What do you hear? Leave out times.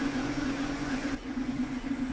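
Creality K1C 3D printer printing at high speed. Its motors hum and warble, shifting pitch constantly as the printhead darts back and forth, over a steady hiss.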